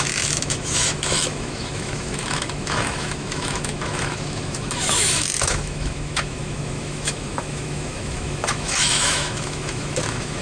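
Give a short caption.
Hobby robot being handled and set down on a concrete walk: short bursts of mechanical clattering and scraping.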